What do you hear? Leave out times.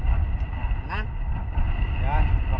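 Wind rumbling on the microphone over a steady distant engine hum.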